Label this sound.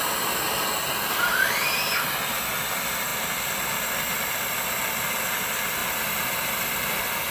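gas torch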